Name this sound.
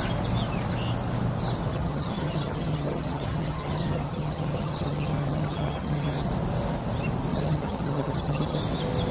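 cricket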